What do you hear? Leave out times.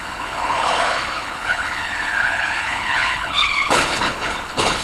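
Road traffic heard from inside a car through a dashcam.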